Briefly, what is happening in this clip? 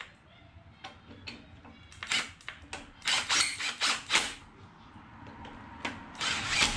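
Hand socket ratchet clicking in repeated bursts as 14 mm bolts are run in and tightened, fastening a cast iron bracket to a Honda D16 aluminium engine block.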